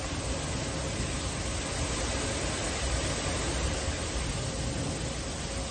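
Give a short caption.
Severe thunderstorm: heavy rain and strong wind gusts thrashing the trees, a steady loud rush of noise.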